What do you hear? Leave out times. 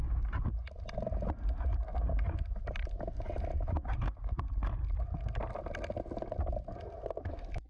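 Water moving and gurgling, heard underwater.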